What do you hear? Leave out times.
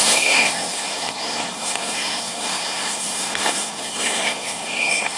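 Steady high chorus of insects.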